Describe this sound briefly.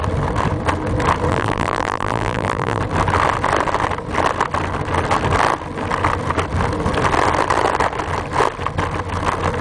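Riding noise picked up by a camera on a home-made bike mount: a steady rush of road and wind noise with constant small rattles and knocks from the mount shaking.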